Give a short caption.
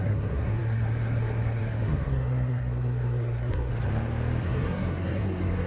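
ATV engine running steadily while riding along a trail. Its pitch steps up and down with the throttle.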